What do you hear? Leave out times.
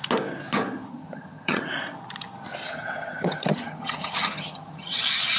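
Handling noise.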